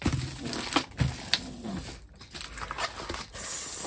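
Crinkling and rustling of a plastic-covered diamond painting canvas being handled and pressed flat by hand. It is busiest in the first two seconds, then quieter.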